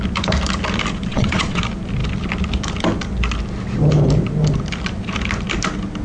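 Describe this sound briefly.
Typing on a computer keyboard: irregular runs of keystrokes.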